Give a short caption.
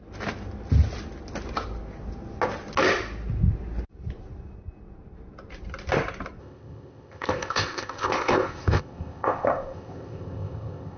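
Plastic grocery packaging rustling and crinkling as produce is handled, with plastic containers clicking and knocking on the countertop in irregular bursts.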